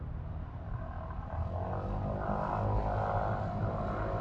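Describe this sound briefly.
An engine drone passing by.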